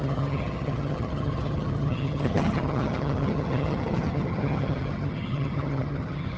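1986 Chevrolet C60 cab-and-chassis truck's engine running steadily as the truck drives slowly away.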